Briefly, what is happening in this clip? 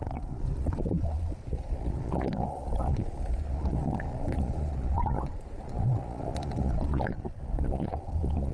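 Muffled underwater sound picked up by a GoPro on a full-face snorkel mask: a steady low rumble of moving water with scattered clicks and crackles throughout. It begins with a brief splash as the mask goes under.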